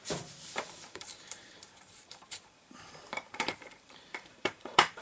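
Scattered light clicks, knocks and rubbing as a large rubber-tyred wheel is handled and fitted onto a 1/8-scale RC monster truck.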